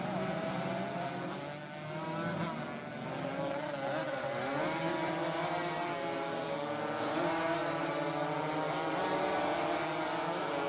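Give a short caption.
Several racing motorcycles revving hard as they go by, their engine pitch climbing and dropping again and again as the riders shift up through the gears, with more than one engine heard at once.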